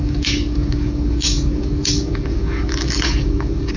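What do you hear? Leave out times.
Stickers and their backing paper being handled and peeled from a sticker sheet: a string of irregular sharp paper crackles and snaps. A steady low hum runs underneath.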